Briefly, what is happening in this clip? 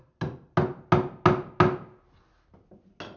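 Wooden peg being driven into a bored hole through a mortise-and-tenon joint: sharp knocks on wood.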